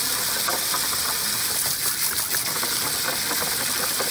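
Steady hiss of water spraying from a toy water table's spout, with small splashes and clicks as a dog bites at the stream.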